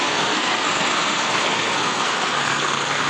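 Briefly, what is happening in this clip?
Steady din of a garment factory floor: machinery such as sewing machines and ventilation running together as a constant, even noise with a faint low hum.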